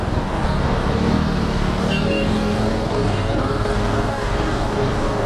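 Bajaj Avenger cruiser motorcycle riding in city traffic: its single-cylinder engine runs under a steady rush of wind and road noise, and the engine note climbs between one and two seconds in.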